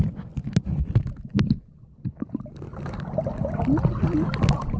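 Underwater sound heard through a camera held below the surface while snorkeling: a low, muffled rumble of moving water with scattered sharp clicks and knocks, dipping briefly near the middle.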